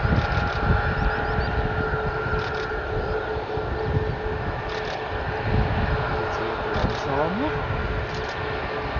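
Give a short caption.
Airbus A320neo-family jet taxiing, its turbofans running at low power with a steady whine of several held tones over an irregular low rumble.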